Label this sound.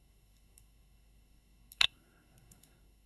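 computer mouse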